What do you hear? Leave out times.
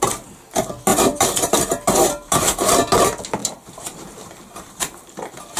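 Knife blade whittling a small piece of wood.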